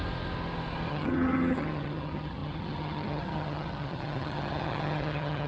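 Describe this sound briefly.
Quad bike engine running steadily under way on a rough dirt track, with tyre and wind noise.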